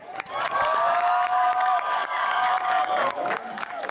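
A large crowd clapping and cheering, with long held shouts over many sharp hand claps. It swells up about half a second in.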